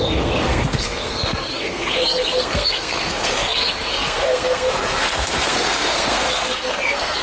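Outdoor natural ambience: birds chirping with short, quick calls over a steady hiss, with a short low pulsed call now and then and a few sharp clicks.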